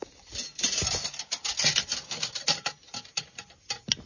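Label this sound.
tube bender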